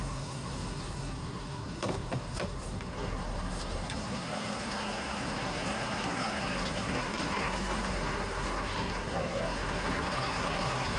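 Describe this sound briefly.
Pickup truck engine running, heard from inside the cab, as the truck moves off slowly towing a dump trailer, with road and cab noise.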